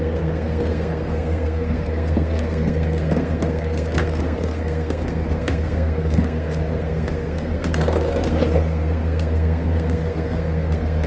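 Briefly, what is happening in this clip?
Hands handling a cardboard box, with scattered small clicks and rustles over a steady low room hum.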